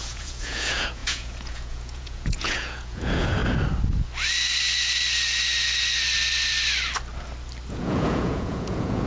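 Air drawn hard through a Youde Zephyrus rebuildable tank with its airflow closed down: a steady hiss with a faint whistling tone, lasting about three seconds. The restricted air slots make this noise; the tank is a little noisy with the air shut down. Breathy exhales of vapour come before and after the draw.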